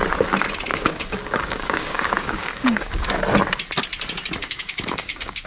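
Mountain bike freewheel hub clicking in a rapid, even run over rustling trail noise, as the bike rolls without pedalling.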